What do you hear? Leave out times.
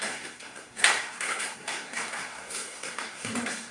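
Puppies scrambling over a round metal wire stand, making the metal frame and bowl clink and knock in irregular taps, several louder than the rest.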